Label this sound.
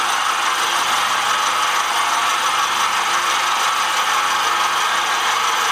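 milling machine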